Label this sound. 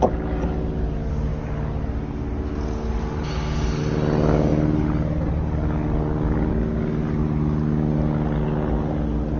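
engine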